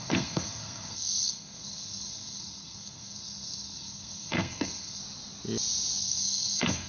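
Three shots from a traditional bow. Each is a sharp snap of the string on release, followed about a quarter second later by a fainter smack of the arrow hitting a foam 3D target.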